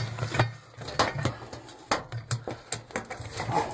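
Rubber door seal (boot) of a front-loading washing machine being pulled off the front panel's lip by hand: irregular rubbing with scattered sharp clicks and snaps as the rubber comes free.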